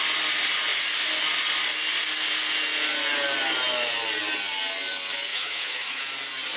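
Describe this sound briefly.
Porter-Cable angle grinder cutting into rusted sheet steel of the lower door pillar. The motor runs loud under load.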